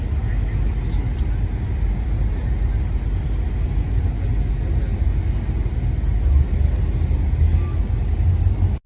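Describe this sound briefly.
Outdoor street ambience.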